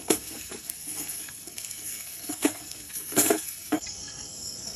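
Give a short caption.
Meat sizzling on a charcoal grill, the glowing coals crackling with several sharp pops.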